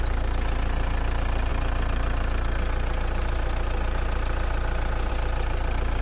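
1987 VW camper's turbocharged engine idling steadily, an even, generator-like idle with a fast, regular ticking beat.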